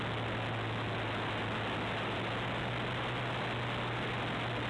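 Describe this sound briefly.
Brushless outrunner motor and propeller of a small RC glider heard from an on-board camera under loud wind rush over the microphone.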